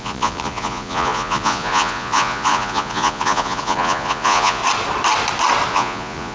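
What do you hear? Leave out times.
Ink pen scratching across rough 300 lb Arches watercolour paper in many short, irregular strokes.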